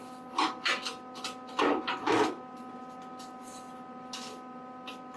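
Steel plate knocking and clinking against steel as a heavy upright plate is worked down into its slot in a steel base: several light knocks in the first second or so, the two loudest about two seconds in, then a few faint ticks, over a steady hum.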